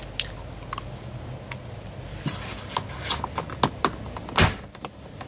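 Scattered small plastic clicks and handling noises as fingers work the plastic clip on the 2011 Hyundai Sonata's glove-box stopper arm, then one sharp loud snap about four and a half seconds in as the clip pops free.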